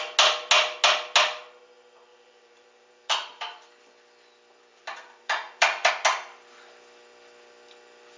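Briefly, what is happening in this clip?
Sharp metal-on-metal knocks and taps on a steel tractor wheel rim as a patch piece is worked into place under vise-grip clamps. A few single knocks come first.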